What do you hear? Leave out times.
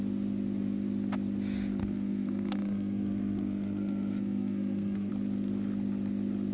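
Steady low hum, even in level throughout, with faint scattered ticks and light rustling on top.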